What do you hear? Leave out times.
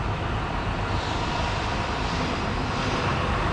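Small 3D-printed hot air engine running, its flywheel turning over a steady rushing noise.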